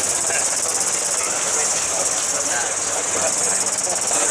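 High-pitched insect buzzing in a steady chorus, with a fast pulsing in the first second and a half.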